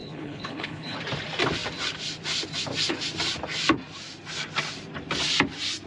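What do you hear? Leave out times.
Knocks, clatter and rubbing of gear being handled on a boat's deck, dense for the first two-thirds and sparser after, over a steady low hum.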